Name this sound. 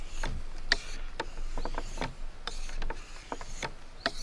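knife sharpening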